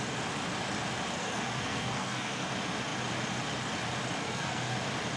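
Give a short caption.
Steady engine and road noise of a motor vehicle, an even rushing with a low hum underneath.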